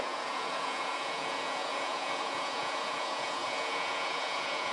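Black+Decker heat gun running steadily, its fan blowing hot air in an even rush with a faint steady motor whine.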